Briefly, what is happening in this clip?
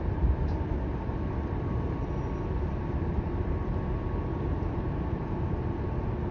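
Steady low rumble of a passing cruise ship's engines and machinery, with a faint constant hum above it.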